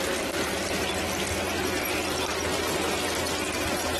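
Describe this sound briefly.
Steady running, trickling water from a small garden-railway waterfall.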